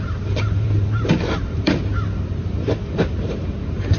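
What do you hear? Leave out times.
Steel gantry-crane parts and hardware clinking and knocking as they are handled and fitted together, with scattered sharp metallic clanks, over a steady low hum.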